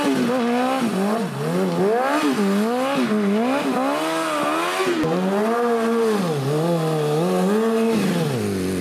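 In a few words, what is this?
motorcycle engine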